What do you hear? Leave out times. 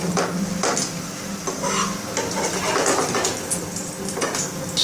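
French toast frying in shallow oil in a metal pan, a light sizzle, with a slotted metal spatula scraping and clicking against the pan as the slices are pressed and turned.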